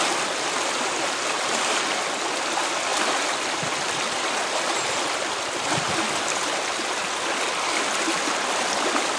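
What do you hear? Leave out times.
Flowing river water: a steady, even rush of running water that does not let up.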